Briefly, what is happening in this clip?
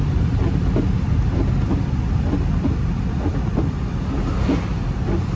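Car cabin in heavy rain: a steady low rumble of the engine and tyres on the wet road, with many irregular raindrop taps on the roof and windshield.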